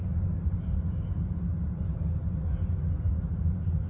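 Steady low rumble of indoor background noise inside a large hangar, with no distinct events.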